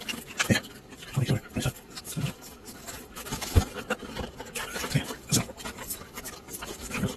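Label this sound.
cable handling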